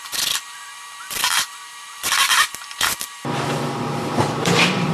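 Cordless drill driving screws into wood in four short bursts, each under half a second, about a second apart. A couple of light knocks follow near the end as the drill is set down on the workbench.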